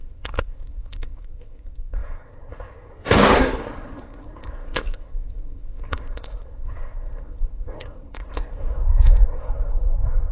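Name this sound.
shotgun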